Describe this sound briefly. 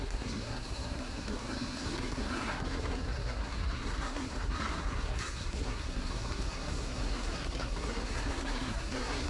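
Mountain bike rolling fast down a dirt singletrack, recorded on a bike- or rider-mounted camera: heavy wind noise on the microphone over tyres on dirt and constant clicking and rattling from the bike over bumps.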